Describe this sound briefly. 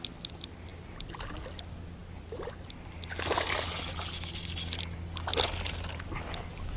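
Irregular rustling, scraping and clicking of clothing and hands rubbing against a body-worn camera during fish handling.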